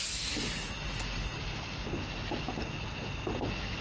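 Cap being twisted off a fresh, unopened plastic bottle of Diet Coke: a sudden sharp hiss of escaping carbonation that fades away within about a second.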